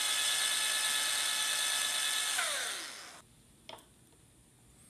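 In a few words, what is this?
cordless drill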